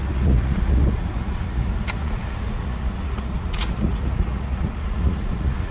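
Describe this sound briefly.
The Impala SS's 5.3-litre V8 idling, a steady low hum heard from inside the cabin, with a few light clicks.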